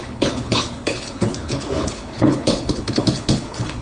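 A fork mashing ripe bananas on a plate: irregular clicks and scrapes of the tines against the plate, several a second, the loudest about two and a half seconds in.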